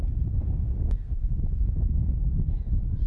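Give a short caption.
Wind buffeting the microphone in a loud, gusting rumble.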